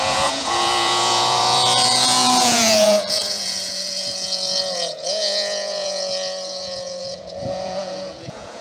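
Competition car's engine at high revs on a hillclimb: the pitch climbs steadily for about three seconds, drops sharply, then rises and falls again a few times as the driver shifts and lifts.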